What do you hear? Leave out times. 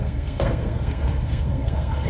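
A heavy machete-like knife chopping fresh tuna on a wooden chopping block: irregular sharp chops.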